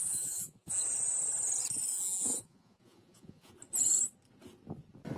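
Cordless drill running in three short bursts with a high-pitched motor whine; the second run is the longest, and the last is brief.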